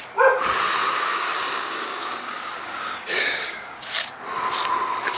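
A man breathing heavily: one long, hissing breath of nearly three seconds, a couple of short sharp breaths, then another long breath out near the end.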